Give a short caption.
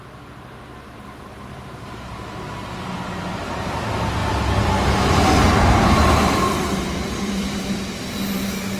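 Freight train passing at speed.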